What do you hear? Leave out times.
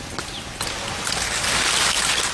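Open wood fire crackling with scattered sharp pops.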